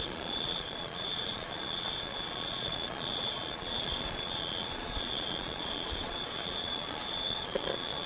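Night-time chorus of calling insects or frogs: a steady high trill, broken by short gaps about once a second.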